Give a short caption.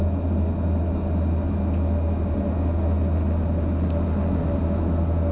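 Let 410 UVP-E20's GE H80 turboprop engine and propeller running at a steady power, heard from inside the cabin beside the engine as a loud, even drone with a deep hum.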